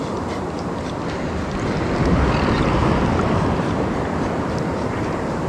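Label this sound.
ocean waves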